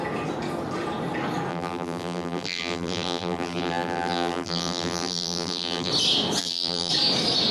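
Jungle babbler giving harsh, squawking calls: one sharp note about two and a half seconds in, then a run of rasping calls through the last few seconds, loudest near the end.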